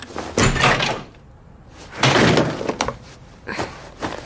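A door being unlocked and pushed open, with two loud bumps about a second and a half apart, then a few light knocks.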